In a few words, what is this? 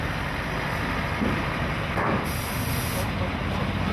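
fire engine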